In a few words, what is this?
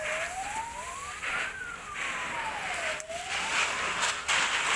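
siren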